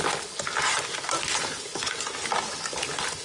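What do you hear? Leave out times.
Wooden spatula stirring lobster and crab pieces in their shells through vegetables in a nonstick frying pan: irregular scrapes, clicks and knocks of shell and spatula against the pan, over a light sizzle of frying.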